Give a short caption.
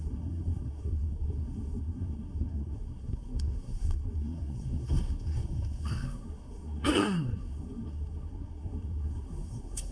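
Low, steady rumble of a car's engine and tyres heard from inside the cabin while driving.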